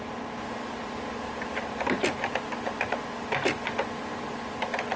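Keystrokes on a computer keyboard as a command is typed at a terminal prompt: a couple of clicks at the start, a pause of over a second, then quick runs of key presses. A steady faint hum runs underneath.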